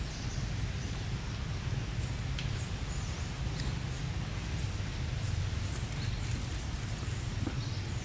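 Outdoor ambience: a steady low rumble with a few short, faint, high chirps of small birds scattered through it.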